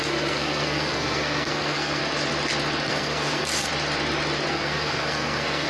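Steady low room hum with a constant low tone and an even hiss, and a few faint ticks.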